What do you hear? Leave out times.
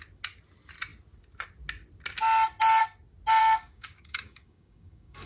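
Light clicks and taps of a diecast metal toy police SUV being handled, its small doors and parts snapping open and shut.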